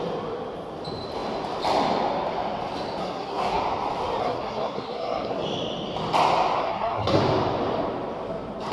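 Squash rally: the ball is struck by rackets and smacks off the front wall, a sharp crack about every two seconds that rings in the enclosed court. Between the hits come short high squeaks of sports shoes on the wooden floor.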